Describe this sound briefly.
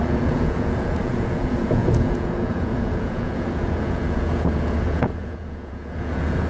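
Running noise of a moving vehicle heard from inside, a steady rumble with a low hum.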